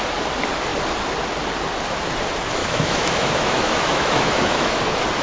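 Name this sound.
rushing noise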